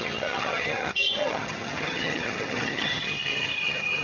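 Busy street-market ambience: people talking in the background over traffic noise, with a steady high horn tone starting about three seconds in.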